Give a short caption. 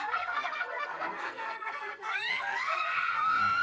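A group of people laughing.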